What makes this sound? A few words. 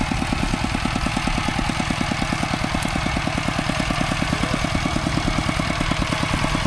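tractor engine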